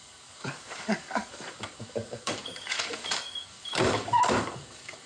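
Peeled-off DTF transfer film sheet rustling and crinkling as it is handled, with two loud crinkles about four seconds in.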